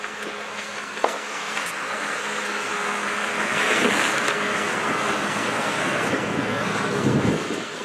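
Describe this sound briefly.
Two-stroke chainsaw running and cutting into a tree stump.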